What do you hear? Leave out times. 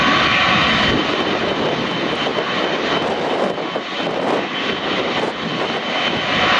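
Boeing 777-300ER's GE90 turbofans at taxi power.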